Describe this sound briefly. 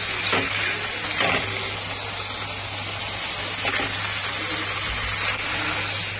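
Bone-in beef steak sizzling steadily in butter and olive oil in a frying pan, with three light knocks as it is turned over with a spatula. A faint low hum runs underneath.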